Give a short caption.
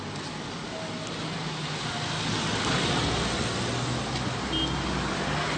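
Cars driving slowly past on a street.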